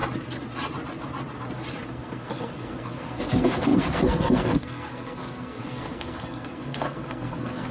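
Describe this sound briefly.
Dishes being washed by hand in a stainless steel sink: a sponge scrubbing pots and bowls.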